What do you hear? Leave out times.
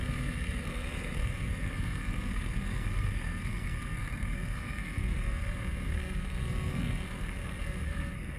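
A de Havilland Chipmunk's piston engine running steadily at low power, heard from inside the cockpit.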